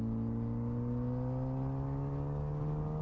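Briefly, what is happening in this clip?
Suzuki GSX-R sport bike's inline-four engine pulling steadily in one gear, its pitch rising gradually as the bike accelerates.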